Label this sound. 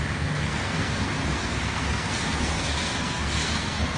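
vehicle engine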